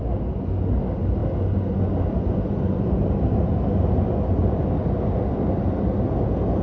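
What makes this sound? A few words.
train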